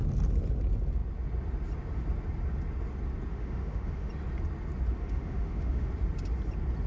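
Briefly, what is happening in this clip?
Off-road vehicle driving a rough dirt trail.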